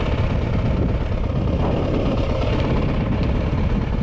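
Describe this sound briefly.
Yamaha WR250F dirt bike's single-cylinder four-stroke engine running steadily, with heavy low rumble throughout.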